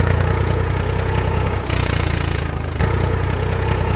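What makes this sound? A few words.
tractor engine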